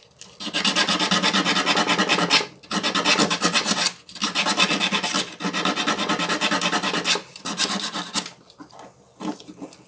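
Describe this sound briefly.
Steel jaws of a rusted Knipex side cutter rubbed rapidly back and forth on a flat abrasive surface, a scratchy rasp that runs in long spells broken by short pauses, grinding off rust and black metal dust.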